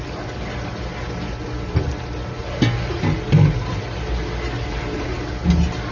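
Pork humba simmering in its soy-and-vinegar sauce in a metal pot, a steady bubbling hiss, with a few sharp metal knocks, the loudest about three and a half seconds in, as the pot's lid is lifted off.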